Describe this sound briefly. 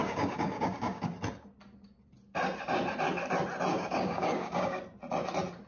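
Coping saw cutting out dovetail waste in pine.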